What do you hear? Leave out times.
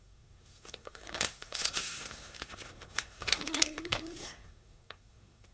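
A paper instruction sheet being unfolded and handled.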